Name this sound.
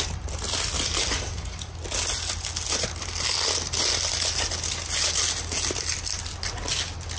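plastic wrap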